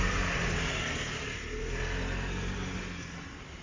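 A vehicle passing close by and moving off: a low engine hum with tyre hiss from the wet road, loudest at first and fading away.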